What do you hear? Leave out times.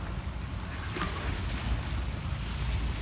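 Small Lake Ontario waves repeatedly washing onto a pebble shore, with wind rumbling on the microphone.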